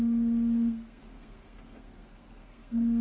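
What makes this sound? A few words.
tone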